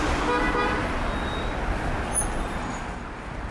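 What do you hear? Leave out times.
Street traffic.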